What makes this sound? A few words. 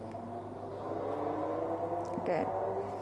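human voice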